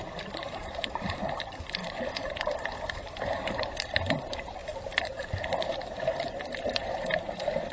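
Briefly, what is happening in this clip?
Water sloshing and gurgling around a camera in the sea, with a wavering rush and scattered sharp clicks throughout.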